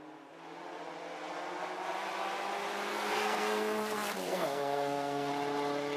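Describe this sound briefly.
Rally cars racing on a tarmac stage, one after another in short clips. Each engine revs up through the gears and drops back as the driver lifts off for a corner. One of the cars is a Peugeot 106.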